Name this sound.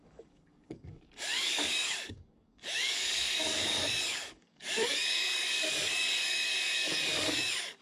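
chainsaw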